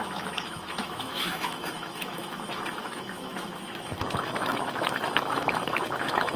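Chicken curry (jhol) bubbling at a full boil in a metal kadai on a wood-fired clay stove, with a metal spatula stirring through it. The bubbling grows louder about halfway through, and there is one sharper tick near the end.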